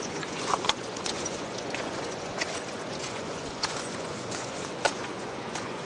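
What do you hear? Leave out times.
Irregular footsteps and knocks on a rough, stony path as someone walks down a slope, over a steady rushing background noise.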